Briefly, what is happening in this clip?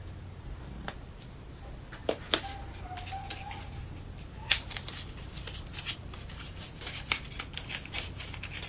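Scissors snipping and hands handling cosmetic packaging, paperboard boxes and plastic lipstick tubes: scattered sharp clicks and crinkles.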